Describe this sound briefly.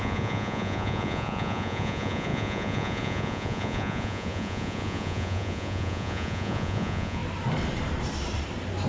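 Steady, loud rumble and rush of a bathtub-shaped water-ride boat running through an enclosed dark tunnel.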